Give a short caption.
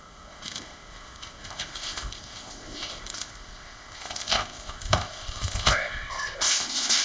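Trials bike hopping among rocks: a string of sharp knocks as the tyres land on stone, with the ratcheting clicks of the freewheel hub between them.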